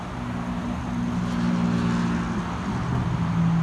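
An engine running with a steady low hum, its pitch shifting around the middle and settling on a lower tone near the end.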